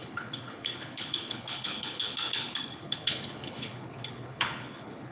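A quick, irregular run of sharp clicks and light clinks for about three seconds, then a single click about four and a half seconds in.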